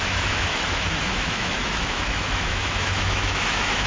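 Steady rain falling on the fabric of a Quechua AirSeconds 4.1 tent, heard from inside the tent as an even hiss.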